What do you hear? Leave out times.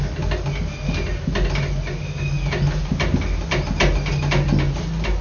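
Marker writing on a whiteboard: faint squeaks and ticks of the tip moving across the board, over a low steady hum.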